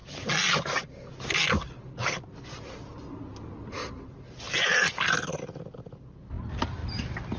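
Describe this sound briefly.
French bulldog puppy giving a series of short, rough, raspy vocal bursts with no clear pitch, three of them loud.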